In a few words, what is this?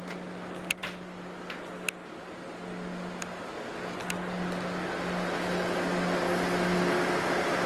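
train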